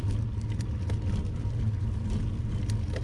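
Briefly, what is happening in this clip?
Steady low rumble of wind and road noise from a bicycle being ridden along a road.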